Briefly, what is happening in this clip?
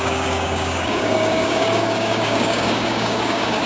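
Heavy diesel farm machinery, a forage harvester and tractors, running steadily while chopping maize. The low engine hum changes pitch abruptly several times as the scene switches between machines.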